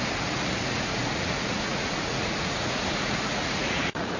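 Muddy flash-flood torrent rushing past, a steady, dense wash of water noise with a brief dropout near the end.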